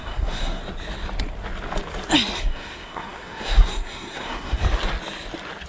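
Hardtail mountain bike ridden along single track: low wind rumble on the chest-mounted microphone, with a couple of low thumps from the ride near the middle. The rider breathes out audibly twice.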